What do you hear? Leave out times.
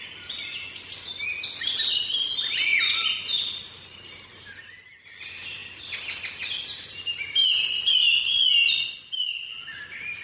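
Small songbirds chirping and singing: many short, quick notes and trills.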